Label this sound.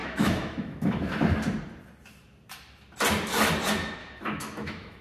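impact wrench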